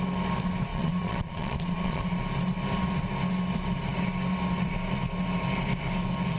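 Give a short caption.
Offshore powerboat's engines running steadily at speed: a constant low drone mixed with the rush of wind and water past the hull.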